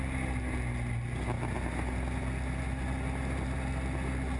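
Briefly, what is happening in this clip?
Suzuki RG500 square-four two-stroke engine idling.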